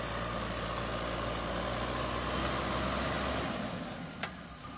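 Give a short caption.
JCB 3DX backhoe loader's diesel engine working under load as the front bucket pushes and levels soil. The engine note rises and falls several times as the load changes.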